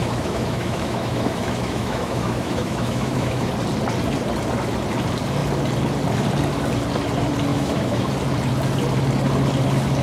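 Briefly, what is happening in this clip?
A kitchen knife slicing through smoked pork ribs and knocking a few times against a plastic cutting board, over a steady rushing background noise.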